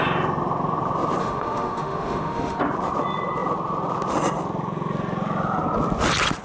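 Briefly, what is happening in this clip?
Engine and road noise of a vehicle driving along a road, heard from on board.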